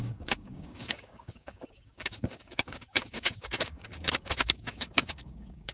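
Crayons and markers tapping and scratching on paper laid on a wooden table: irregular sharp clicks, several a second from about halfway in.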